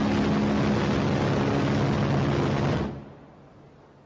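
Goalkeeper CIWS's GAU-8/A Avenger 30 mm seven-barrel rotary cannon firing one long, steady burst that stops about three seconds in and then fades away.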